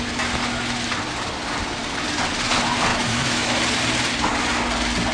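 Sectional garage door going up on its tracks in a test run just after its frayed lift cable was replaced, with a steady mechanical hum and rumble throughout.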